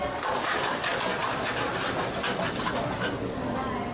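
Costumes made of plastic bags and hanging cans and bottles rustling and crackling as the wearers move their arms: a quick run of crackly bursts in the first two and a half seconds or so, then a softer rustle.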